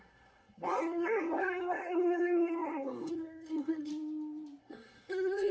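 A husky howling in long, wavering wails that start sharply about a second in and slide downward, breaking off briefly about five seconds in before starting again.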